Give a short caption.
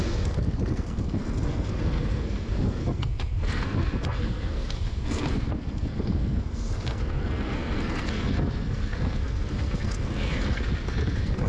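Wind buffeting the microphone of a helmet camera on a mountain bike rolling downhill over a dirt trail, with many short clicks and knocks from the tyres and the bike rattling over rough ground.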